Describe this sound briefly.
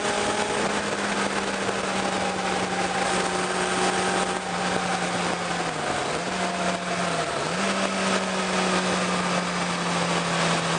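Sport motorcycle engine running at steady revs under wind rush, the pitch dipping briefly at a few gear changes.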